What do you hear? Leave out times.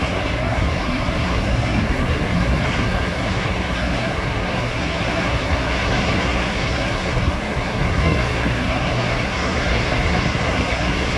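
Steady low engine drone and outdoor rumble.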